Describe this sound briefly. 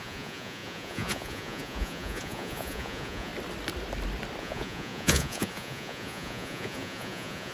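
Steady patter of rain falling on lake water and the wooden boat. A few light clicks and knocks come from handling the net and fish.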